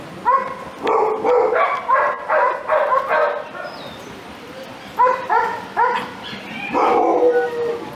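American Staffordshire Terrier barking in quick runs of short barks, about two or three a second, breaking off for about a second around the middle.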